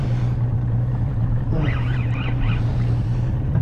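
Large spinning reel cranked under load in short spells as a fish is pumped in, its gears giving a whine that rises and falls with each turn of the handle. Under it, the steady low drone of the boat's outboard engine.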